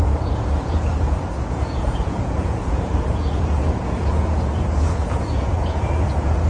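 Outdoor background sound: a steady low rumble with faint, scattered bird chirps.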